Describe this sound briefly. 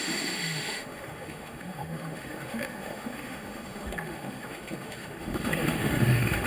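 Scuba diver breathing through a regulator underwater.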